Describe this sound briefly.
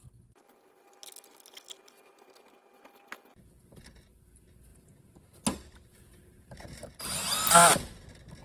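Cordless drill-driver on a very low clutch setting running small screws into a transmission valve body's end cover, snugging them rather than tightening.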